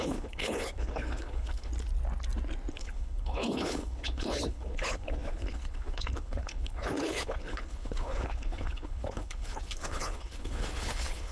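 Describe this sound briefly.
Close-miked eating sounds: a person slurping and chewing soft, saucy food from a wooden spoon.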